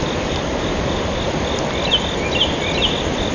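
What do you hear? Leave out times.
Crickets chirping in a steady, evenly pulsing high trill over a soft hiss of outdoor background noise.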